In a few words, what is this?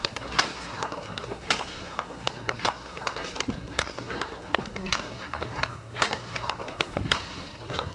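hand slaps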